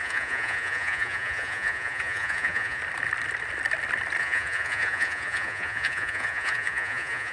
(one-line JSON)
{"title": "Spree, Planterwald - Aquatic recording of the ice smelting during winter on the Spree River", "date": "2017-02-01 15:00:00", "description": "Hyrdophone Jez Riley French under some piece of ice on the Spree river, from Planterwald", "latitude": "52.47", "longitude": "13.49", "altitude": "28", "timezone": "GMT+1"}